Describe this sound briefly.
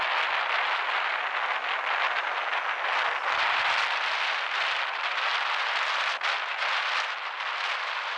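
Jet noise from a McDonnell Douglas MD-80-series airliner's two rear-mounted Pratt & Whitney JT8D turbofans on the runway.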